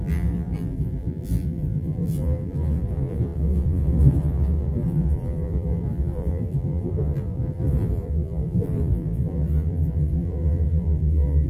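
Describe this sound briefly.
Lastochka (Siemens Desiro RUS) electric train heard from inside the carriage while running: a steady low rumble from the running gear on the rails, with a few faint clicks.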